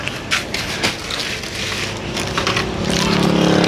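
Handling noise from a hand-held phone being carried, with scattered clicks and knocks. About three seconds in, a steady low hum comes in and grows louder.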